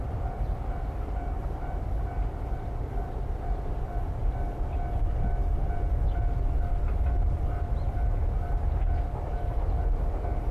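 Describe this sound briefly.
Electric commuter train approaching, growing steadily louder over the whole stretch.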